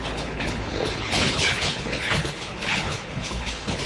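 Two pet dogs play-fighting over a toy: irregular animal noises and scuffling, with rustling close to the microphone.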